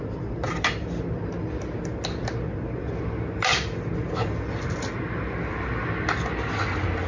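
Small clicks and taps of thin 3D-printed PLA iris blades being handled and set down on a plywood board, with one sharper click a little past halfway, over a faint steady hum.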